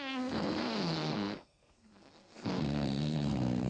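Two long, loud comic farts, each with a wavering, sliding pitch. The second starts about a second after the first stops.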